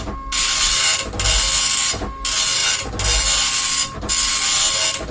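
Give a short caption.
Original Apple ImageWriter 9-pin dot matrix printer printing line by line.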